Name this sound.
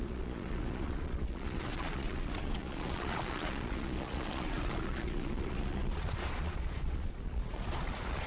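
waves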